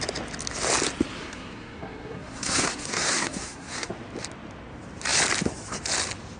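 Cardboard firework battery box being handled and turned, rubbing and scraping against the hand in a few short bursts.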